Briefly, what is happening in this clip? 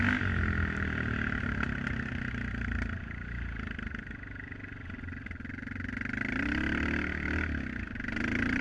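Honda XR650 dirt bike's single-cylinder four-stroke engine running under way on a rough dirt trail, its note rising and falling with the throttle.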